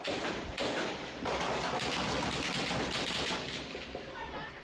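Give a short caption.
Gunfire in a shootout.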